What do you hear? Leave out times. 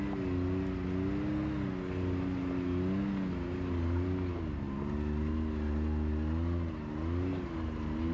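Can-Am Maverick X3 side-by-side's turbocharged three-cylinder engine running at low speed, its revs rising and falling again and again as it crawls over rock.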